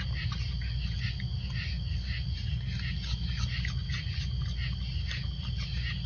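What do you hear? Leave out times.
Night insects trilling steadily, with a raccoon's close, irregular chewing and smacking as it eats pieces of fruit.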